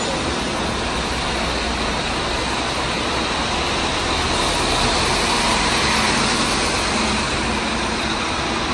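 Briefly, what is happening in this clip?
City bus engines running as buses move through a bus interchange, over steady traffic noise.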